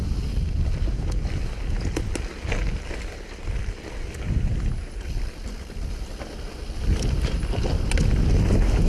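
Wind buffeting the microphone over the rumble of a mountain bike's tyres on a dirt trail at speed, with a few sharp rattling clicks from the bike. The rumble eases in the middle and grows louder again about seven seconds in.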